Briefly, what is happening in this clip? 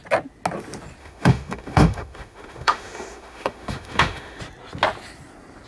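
Hands and a plastic pry tool working on an SUV's plastic cargo-area trim: irregular clicks and knocks, with a few louder sharp knocks.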